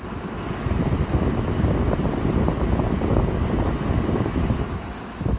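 Air blowing out of an RCA window air conditioner's vent straight onto the microphone, giving an uneven, gusting wind rumble over the running unit.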